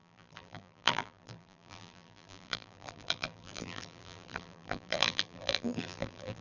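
Cast-iron cylinder barrel of a Harley Knucklehead being eased up off its piston by hand: irregular light metallic clicks, clinks and scrapes, with a sharp click about half a second in and a quicker run of clicks near the end.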